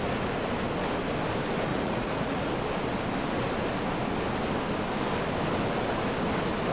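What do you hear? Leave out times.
Whitewater river rapids rushing over rocks: a steady, loud, dense noise of churning water.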